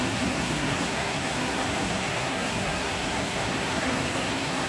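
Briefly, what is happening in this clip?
Water fountain jets spraying up and splashing down into the fountain's pool: a steady rushing hiss of falling water.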